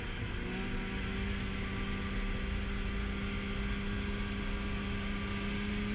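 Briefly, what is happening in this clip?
2000 Polaris Indy 500 snowmobile's two-stroke engine pulling away.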